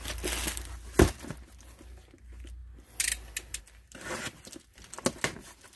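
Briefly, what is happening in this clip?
Packaging being handled and torn open: irregular crinkling and tearing.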